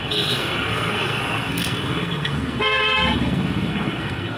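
A vehicle horn sounds once, briefly, about three seconds in. Under it is a steady background of street noise and a couple of faint clicks.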